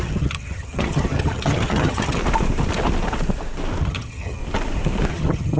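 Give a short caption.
Wind buffeting the microphone of a mountain bike at speed on a rough downhill trail, with the bike clattering and knocking over bumps and tyres rolling on dirt.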